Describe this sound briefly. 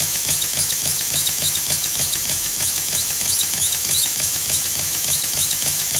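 Stuart S50 model mill engine running steadily on compressed air: a fast, even beat of air exhausting from the cylinder with a constant hiss and rapid mechanical ticking.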